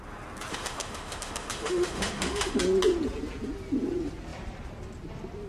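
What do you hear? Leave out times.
Pigeons cooing in a few wavering low calls.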